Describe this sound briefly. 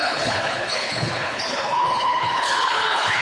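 Crowd chatter echoing in a gym during a basketball game, with the ball bouncing on the hardwood floor and a few short sneaker squeaks.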